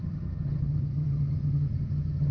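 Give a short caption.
Motorcycle engine heard from the rider's seat while cruising, running at a steady pitch.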